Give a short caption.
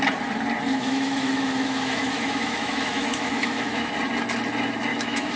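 Fishing boat's engine machinery running steadily with a low, even hum, with a few faint clicks over it.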